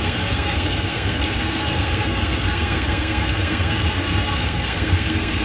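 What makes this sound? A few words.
kitchen noise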